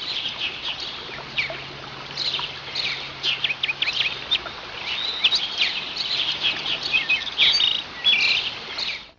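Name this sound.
chirping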